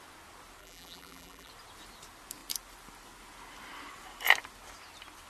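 Small metal clicks from an American Lock Series 20 padlock's brass plug being pushed out of its housing with a plug follower: two faint ticks about two and a half seconds in, then one sharper click a little before four and a half seconds in as the plug slides free.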